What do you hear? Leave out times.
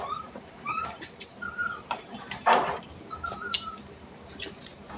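Mealtime eating sounds: a spoon scraping and clinking on plates and dishes, with chewing and lip smacking.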